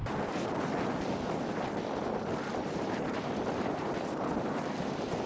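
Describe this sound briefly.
Airflow buffeting the microphone of a wing-mounted camera on a hang glider in flight: a steady low rushing rumble.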